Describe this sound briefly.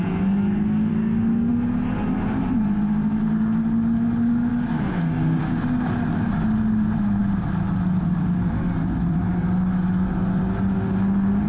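Hornet-class race car engine running at racing speed.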